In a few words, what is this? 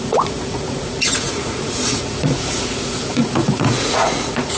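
smartphone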